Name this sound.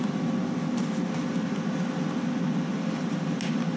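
MIG welder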